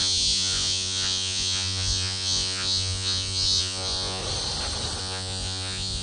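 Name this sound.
cicada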